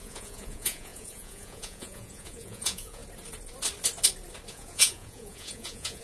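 Steel shelf panel and frame clinking as a perforated-mesh side panel is fitted onto the rack's frame rail by hand: a handful of sharp metallic taps, a quick cluster of three a little before the middle and the loudest about five seconds in.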